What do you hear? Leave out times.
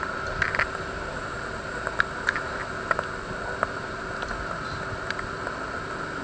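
A pot of liquid simmering.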